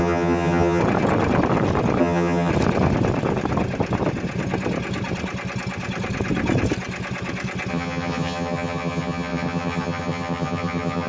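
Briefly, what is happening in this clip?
Outrigger fishing boat's engine running steadily under way.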